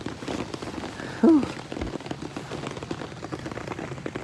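Steady rain falling, with many individual drops ticking close by. About one and a half seconds in, a brief voice sound from a person stands out over it.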